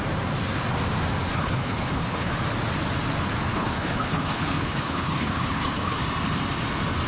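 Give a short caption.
Steady, loud sawmill machinery noise at the edger line: motors, roller conveyors and transfer chains running continuously, with no distinct strokes.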